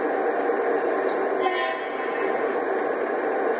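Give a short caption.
Legacy RailSounds of a GE AC6000CW diesel, played from an O-scale model locomotive's speaker: a steady diesel engine rumble with the locomotive standing still.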